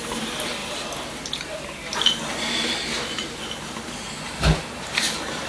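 Small pyramid-shaped board-game pieces clicking and clattering against a tabletop as they are picked up and moved, with a few scattered clicks and two duller knocks near the end.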